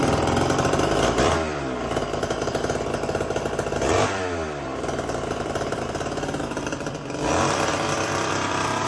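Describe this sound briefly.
Gas chainsaw running with its chain removed, revved up and down over and over.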